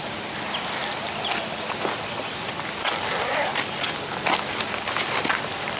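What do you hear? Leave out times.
Steady high-pitched chorus of insects, with a few short clicks scattered through it.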